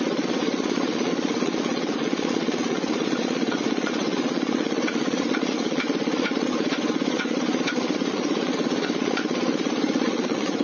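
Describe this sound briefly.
Diesel engine driving a homemade circular-saw table, running steadily with a dense knocking drone.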